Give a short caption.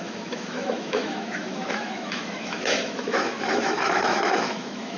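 Irregular metallic clicks, taps and scrapes of a screwdriver and small parts against the metal housing of a ceiling fan motor as it is taken apart, coming in scattered clusters.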